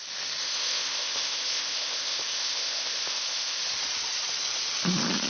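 Waterfall's steady rushing hiss. It rises about half a second in, then holds even.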